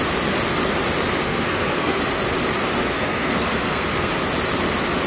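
Steady, even hiss with no other sound: the background noise of a lecture recording.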